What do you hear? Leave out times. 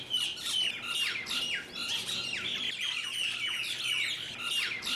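A flock of mynas squawking continuously in dense, overlapping harsh calls, the scolding chatter of birds fighting over food.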